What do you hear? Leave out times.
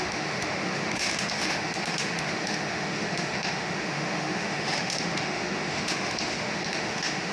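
Plastic candy wrappers crinkling as hands pick up, hold and set down the packets: irregular clusters of short crackles and clicks over a steady background hiss.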